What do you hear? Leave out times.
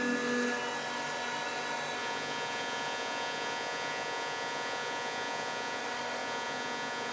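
Fini MiniCUBE 2.2 kW direct-drive rotary screw air compressor started at the push of a button and running.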